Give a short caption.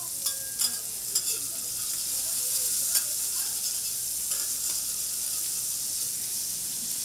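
Beef steak sizzling steadily on a hot iron teppanyaki griddle.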